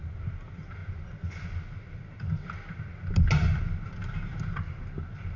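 Garlando foosball table in play: rods sliding and turning, with small clicks of the ball and figures, and one loud sharp bang a little before three and a half seconds in, over the steady clatter and murmur of a hall full of other tables.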